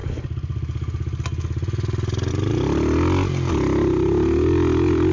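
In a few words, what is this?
dirt bike engine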